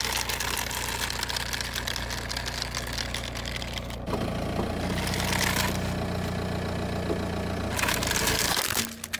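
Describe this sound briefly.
A car's engine running low while its tyre rolls slowly over objects on asphalt.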